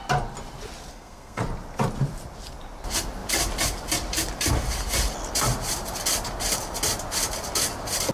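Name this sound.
polycarbonate roofing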